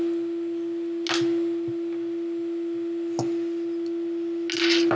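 A few short metallic clicks and a brief clatter from snap-ring pliers being handled: one click about a second in, another past three seconds, and a little cluster near the end. Under them runs a constant hum at a single pitch.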